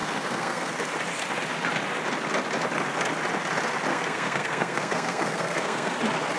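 Steady summer rain falling on the car and the grass beside it.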